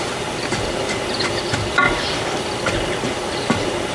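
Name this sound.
knock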